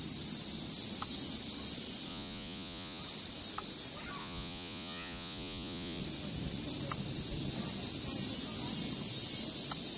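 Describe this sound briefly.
Steady chorus of summer cicadas: a continuous high-pitched drone that does not change.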